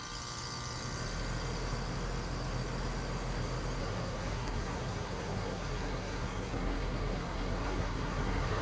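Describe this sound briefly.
Lennox Merit heat pump outdoor unit coming out of defrost.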